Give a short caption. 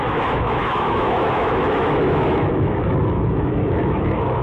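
Rocket racing plane's restartable rocket engine firing overhead.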